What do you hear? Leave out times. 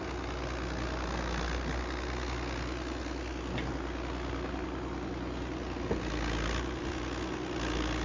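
Crawler bulldozer's diesel engine running steadily as the machine works its blade through earth and roots.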